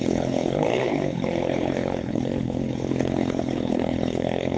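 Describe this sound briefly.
125 cc pit bike engine revving hard as it is ridden, its pitch climbing under throttle and dropping sharply again and again as the throttle is shut or a gear is changed.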